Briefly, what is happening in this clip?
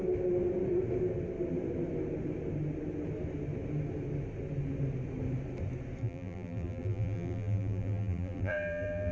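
Detroit People Mover car running on its elevated guideway, heard from inside: a steady rumble of steel wheels on rail under the whine of its linear induction motors.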